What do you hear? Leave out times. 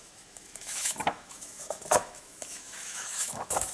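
Glossy pages of a comic-book trade paperback being turned and handled: a series of short paper rustles and flaps.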